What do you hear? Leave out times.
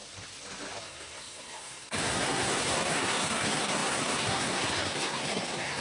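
Pressure washer lance jet blasting a grimy driveway: a steady hissing spray of water on the ground.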